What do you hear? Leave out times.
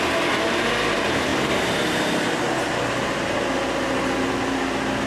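Toyota SUV's engine running just after starting.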